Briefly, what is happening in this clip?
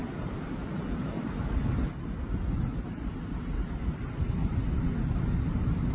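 Steady road traffic at a busy city intersection, with car and truck engines running close by.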